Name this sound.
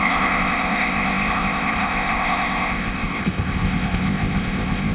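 dragster engine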